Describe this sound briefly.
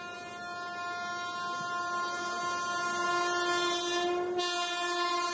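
WAP-7 electric locomotive's horn sounding one long blast as it approaches, starting a moment in and growing steadily louder.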